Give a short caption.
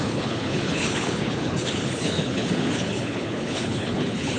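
Double-stack container well cars of a Norfolk Southern intermodal freight train rolling past: a steady noise of steel wheels on rail, with repeated light clicks as the wheels cross the rail joints.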